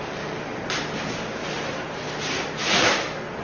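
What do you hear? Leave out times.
Folding fabric umbrella being opened by hand.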